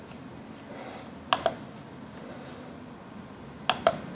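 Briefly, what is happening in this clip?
Clicks of a computer keyboard and mouse.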